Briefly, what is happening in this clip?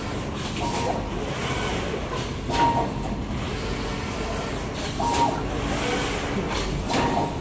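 Automatic screen printing machine running on a long fabric-printing table: a steady mechanical rumble and whirr from the moving print carriage.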